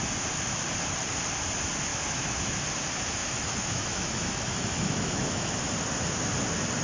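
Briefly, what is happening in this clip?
Steady hiss of a heavy thunderstorm downpour, with floodwater running along the street.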